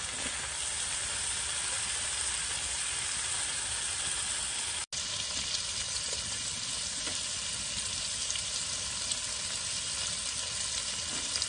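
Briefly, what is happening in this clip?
Bacon sizzling in a frying pan on a wood stove.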